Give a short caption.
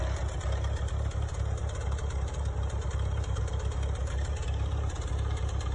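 Massey Ferguson 135 tractor's four-cylinder gas engine running steadily.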